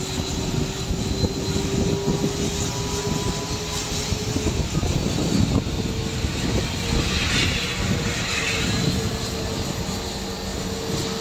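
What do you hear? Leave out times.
Aircraft engines running, with a steady rush.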